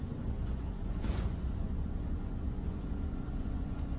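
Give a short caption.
Scania N230UB OmniCity bus's five-cylinder diesel engine running on the move, heard from inside the passenger cabin, its note rising and falling as the bus changes speed.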